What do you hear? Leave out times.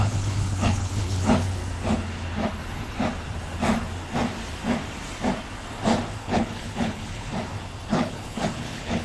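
Austerity 0-6-0 saddle-tank steam locomotive 68013 working a train, chuffing with a steady exhaust beat over a hiss of steam.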